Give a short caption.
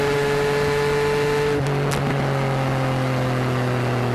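Triumph Sprint GT's 1050 cc three-cylinder engine running through a Delkevic aftermarket exhaust while riding.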